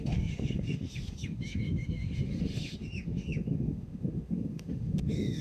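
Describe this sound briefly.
A flock of gulls calling repeatedly in short harsh series.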